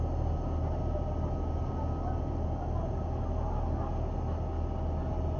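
Engine of a Chao Phraya river passenger boat running steadily under way, a loud, even low drone, with water rushing along the hull.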